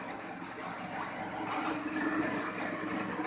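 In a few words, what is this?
grass chopper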